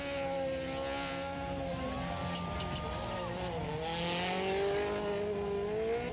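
Performance car engine revving hard during a drift demonstration, its pitch dipping about three and a half seconds in and climbing again, with bursts of tyre squeal.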